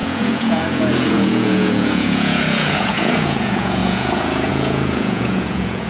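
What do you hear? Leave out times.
Motorcycle engine running at a steady idle.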